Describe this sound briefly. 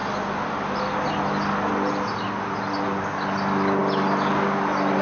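Pitts S-2 Special aerobatic biplane passing overhead.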